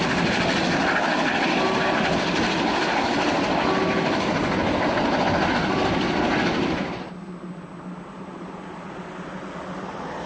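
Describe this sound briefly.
Coaches of a 750 mm narrow-gauge steam train rolling past close by, their wheels running loudly over the rails.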